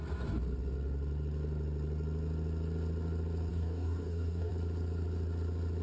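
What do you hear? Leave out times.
Caterpillar 627 scraper's diesel engines running steadily, heard from inside the operator's cab.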